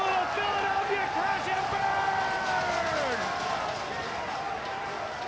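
A voice holding a long drawn-out shout for about three seconds, its pitch dropping away at the end, over arena crowd noise that carries on after it.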